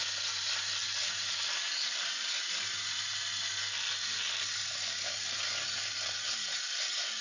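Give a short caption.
Small pink toy washing machine running with water in its tub: a small motor whirring with a rattling, ratchet-like clatter.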